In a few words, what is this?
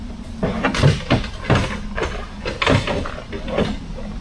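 camping gear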